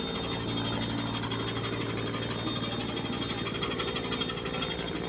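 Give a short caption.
Cargo ship's diesel engine running steadily with a fast, even pulse.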